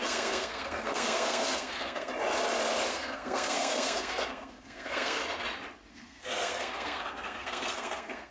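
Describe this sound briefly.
Loaded freight train of open wagons rolling past, wheels and wagon bodies running on the rails with a rough rumbling noise that comes in irregular surges.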